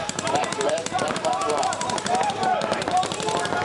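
Tournament paintball markers firing in rapid, continuous streams, many shots a second, with several guns overlapping. Voices call out over the fire.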